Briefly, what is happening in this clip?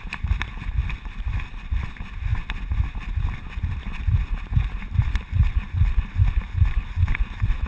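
A running dog's strides jolting a back-mounted action camera in its housing.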